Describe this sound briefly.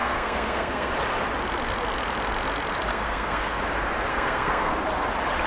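Steady wind on the microphone over open water: a constant rushing hiss with a low rumble and no distinct events.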